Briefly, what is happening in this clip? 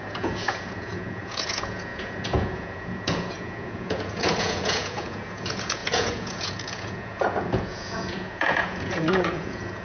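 Intermittent clinks and knocks of serving utensils against dishes as cooked chicken is moved onto a plate.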